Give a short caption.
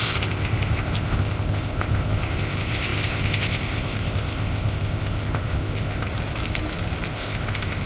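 Large wooden temple structure burning: the fire gives a steady low rumble with scattered crackles and pops of burning timber, and a few short hisses.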